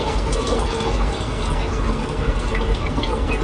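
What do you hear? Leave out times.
Reef aquarium water circulating: a steady trickle with many small drips and splashes over a constant low rumble.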